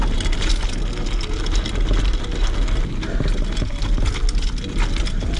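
Mountain bike descending a rocky dirt trail at speed: tyres rumbling over stones and the bike rattling, with a deep steady rumble underneath and frequent sharp clatters throughout.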